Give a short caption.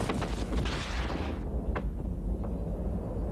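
Rocket fire.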